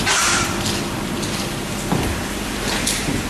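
A short swish of a paint-loaded sponge roller stroked across a canvas, just under half a second in, followed by a couple of fainter strokes over a steady low room hum.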